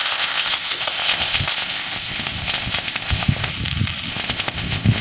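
Leftover rice sizzling as it fries in a kadai over an open wood fire. A steady hiss is dotted with frequent small crackles and pops.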